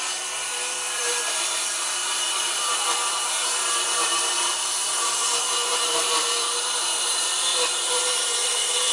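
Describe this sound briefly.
Bosch GKS 185-LI cordless circular saw with a brushless motor cutting through a wooden board, fed slowly and evenly without being forced.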